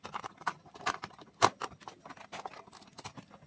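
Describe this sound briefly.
Hands working copper wire on a plastic switch board: irregular small clicks, scrapes and rustles as the phase wire is looped onto the switch terminals, with a few sharper clicks.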